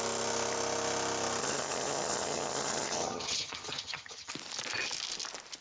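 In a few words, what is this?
machine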